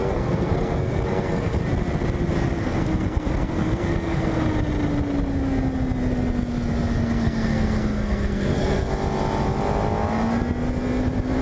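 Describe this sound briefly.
Onboard sound of a superbike engine at speed on a race track. The engine note rises under acceleration and falls away when slowing for corners, several times over.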